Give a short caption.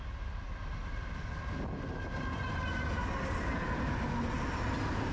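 Norfolk Southern diesel locomotives pulling a double-stack intermodal freight train approach and pass close by, the engine and wheel-on-rail rumble growing steadily louder.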